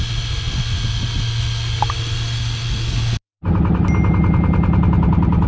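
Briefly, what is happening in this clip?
A small fishing boat's engine running steadily under way.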